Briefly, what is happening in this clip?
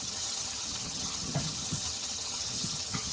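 Pot roast searing in a cast-iron skillet, sizzling steadily with scattered pops and crackles.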